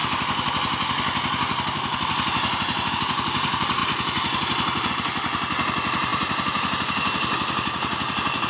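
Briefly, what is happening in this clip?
Two-wheel power tiller's single-cylinder diesel engine running steadily as the tiller drives along, a rapid even engine beat that never lets up.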